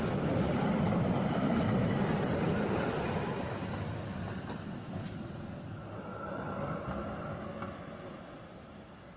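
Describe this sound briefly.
Trams running on the track, in two separate passes.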